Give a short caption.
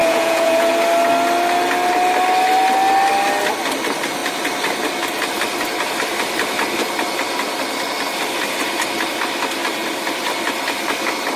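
KiHa 185 series diesel railcar running, its audio sped up.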